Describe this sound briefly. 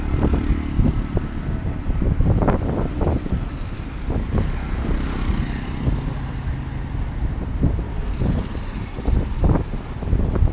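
Street traffic on a busy city avenue: motor vehicles running and passing with a steady low rumble, broken by many short knocks and clatters.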